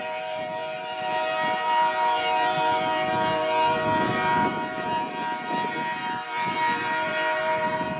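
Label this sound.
train horn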